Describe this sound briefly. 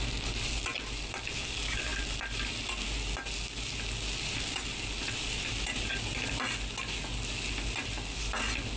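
Chopped vegetables sizzling in hot oil in a pan while a spatula stirs them, scraping and clicking against the pan at irregular moments over a steady sizzle.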